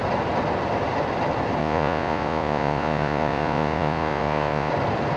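Steady mechanical rumble and hum that runs on without a break.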